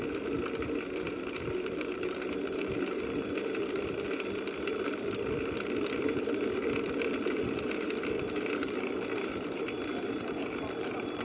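Steady riding noise from a bicycle climbing a paved road, picked up through a handlebar-mounted camera: tyre and drivetrain rumble with a constant hum, at an even level throughout.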